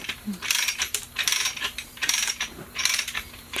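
Ratchet clicking in short bursts of rapid clicks, about every three-quarters of a second, from the hoist gear holding the giant pumpkin as it is worked.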